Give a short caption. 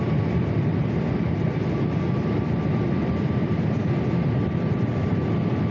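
Steady cabin noise of a Boeing 787 Dreamliner in cruise, heard from inside the cabin: an even, unbroken rush of airflow and its Rolls-Royce Trent 1000 engines, with a faint steady whine above it.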